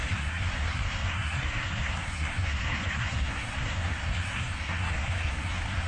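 Steady hiss and low hum of an old film's soundtrack, with a couple of faint crackles.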